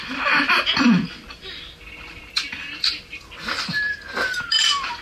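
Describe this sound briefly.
Close-up mouth sounds of eating rice and kimchi: wet chewing, smacking and sucking, with scattered clicks.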